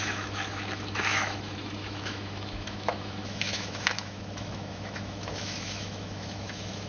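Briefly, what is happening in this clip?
Seasoning being added to a pot of tomato broth, over a steady low hum.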